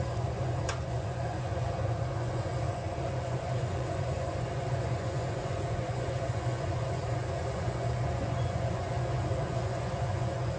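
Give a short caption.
Sabudana vadas deep-frying in a large kadhai of oil, a steady sizzle over a constant low rumble. Sharp metal clicks come now and then as the slotted steel ladle knocks against the pan.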